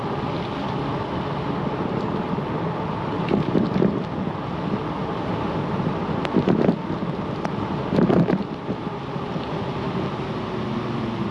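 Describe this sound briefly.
Aventon Adventure e-bike under way: a steady whine from its rear hub motor that drifts slowly up and down in pitch with speed, over tyre and wind noise.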